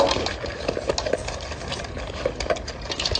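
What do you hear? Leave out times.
Dog eating from a stainless steel bowl, its muzzle and the kibble clicking and clinking against the metal in irregular little knocks.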